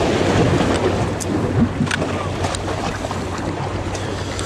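Small waves washing against jetty rocks, with wind buffeting the microphone and a few light clicks about one to two and a half seconds in.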